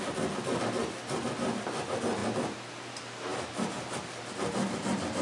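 Fine-tooth drywall saw cutting a circle through stacked drop-in ceiling tiles: faint rasping saw strokes, easing off briefly about halfway through.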